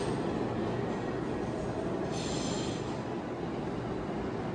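Subway train running through the station: a steady loud rumble, with short high-pitched wheel squeals right at the start and again about two and a half seconds in.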